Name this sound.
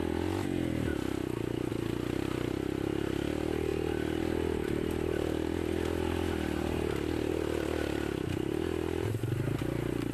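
motorcycle engine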